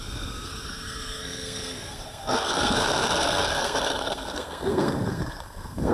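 Twin electric motors of a Durafly SkyMule RC plane giving a thin whine that falls in pitch about one and a half seconds in as the throttle comes back. Then a sudden loud rushing noise cuts in and runs for about two seconds, followed by two shorter loud bursts near the end.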